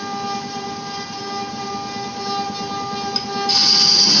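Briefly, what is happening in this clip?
Belt-driven wood lathe running with a steady motor hum, while a hand gouge cuts into the spinning wooden workpiece with a loud, high scraping noise.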